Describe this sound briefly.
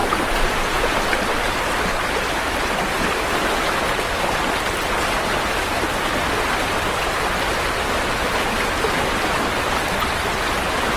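Steady rushing of running river water.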